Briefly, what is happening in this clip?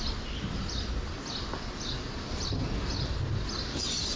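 A calico cat meowing a few times while being petted, with short separate calls.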